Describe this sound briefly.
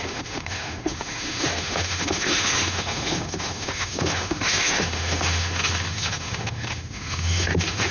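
Live mud crabs with cloth-bound claws scrabbling and scraping against each other and a styrofoam box as they are handled, with irregular clicks and scratches of shell and legs.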